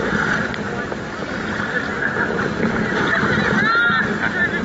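A quick series of short, high honking calls, each rising and falling in pitch, about three and a half to four seconds in, over a faint, steady background.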